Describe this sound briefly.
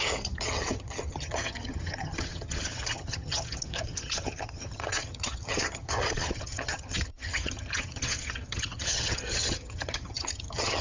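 A man chewing and biting mouthfuls of chicken biryani eaten by hand, with many short crunches and clicks.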